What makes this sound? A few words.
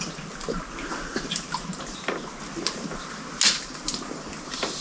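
clicks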